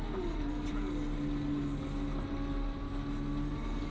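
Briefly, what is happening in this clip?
Cat loader's diesel engine running while working.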